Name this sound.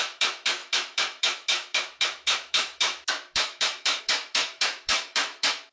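hammer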